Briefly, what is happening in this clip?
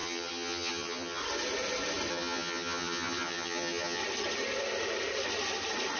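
Water jet from a garden hose splashing onto black plastic cassette-player cabinet halves and wet concrete.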